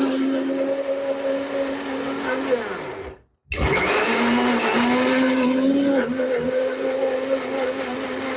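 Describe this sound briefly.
Electric mixer grinder with a stainless-steel jar running at full speed.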